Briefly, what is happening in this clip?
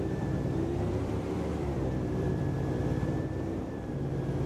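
Airboat engine and propeller running loud and steady, its pitch rising and falling as the engine speed changes.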